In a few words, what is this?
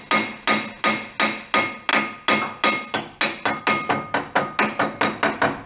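hammer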